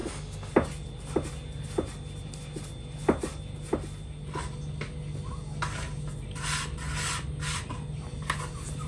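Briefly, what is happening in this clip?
Hands shaping and pressing dough balls on a floured wooden board: soft rubbing and scraping with irregular light taps on the wood.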